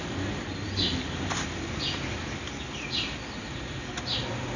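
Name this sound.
bird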